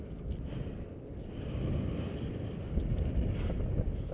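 Wind buffeting the helmet camera's microphone during a parachute descent: a low rumbling rush, louder from about two seconds in. A short sharp click near the end.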